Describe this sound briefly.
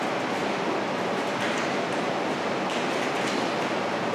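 Steady hiss of room noise.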